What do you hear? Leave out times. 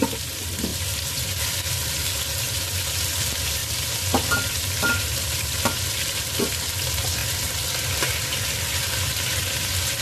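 Diced chicken sizzling steadily in hot oil in a stainless steel pot, with scattered clinks and scrapes of a metal spoon stirring against the pot.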